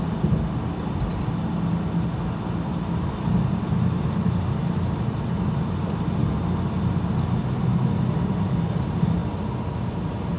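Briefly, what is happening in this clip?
Semi truck's diesel engine and tyres making a steady drone, heard from inside the cab while cruising on the highway, with a few light knocks along the way.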